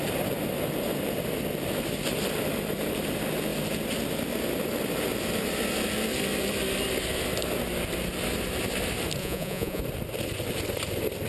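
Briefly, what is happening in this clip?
Loud vehicle engine running hard at fairly steady revs.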